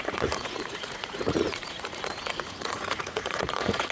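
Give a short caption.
Steady rain: a dense, even patter of raindrops falling on the pond and hitting close by.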